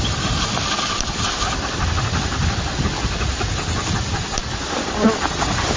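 Insects chirping in the meadow grass: high, rapid trills in bursts about a second long, three times, with two sharp clicks in between.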